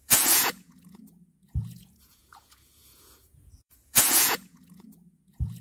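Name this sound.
firework rocket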